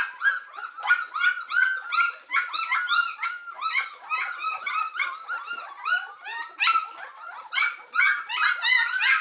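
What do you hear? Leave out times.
A litter of two-week-old White Swiss Shepherd puppies squealing and whining all at once as they crowd to nurse from their mother.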